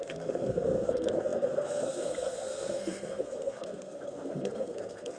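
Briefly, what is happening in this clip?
Scuba diver breathing on a regulator underwater.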